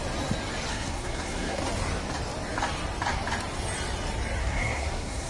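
Cows feeding from a woven basket of straw, with a few short crackles and rustles of straw about two and a half seconds in. A steady low rumbling background noise runs underneath.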